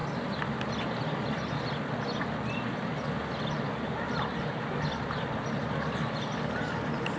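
Small rock cascade splashing steadily into a pond, with many short high bird chirps scattered over it.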